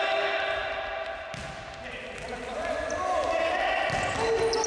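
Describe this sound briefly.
Indoor football match in a large sports hall: players shouting to each other, with the sharp thuds of the ball being kicked and bouncing on the hard court, echoing in the hall.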